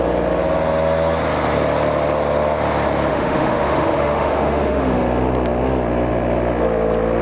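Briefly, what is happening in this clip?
Small engine of a motorized ski propulsion unit running under load through snow.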